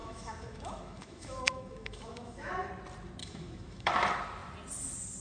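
Indistinct voices talking in a large hall, with a single sharp tap about one and a half seconds in and a short louder noise a little past the middle.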